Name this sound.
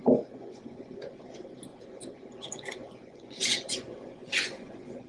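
whisk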